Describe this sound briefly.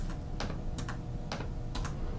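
Computer keys clicking: about eight separate, quiet, sharp clicks spaced irregularly, over a faint steady hum.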